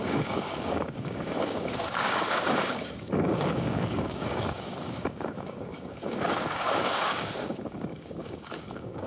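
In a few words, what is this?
skiing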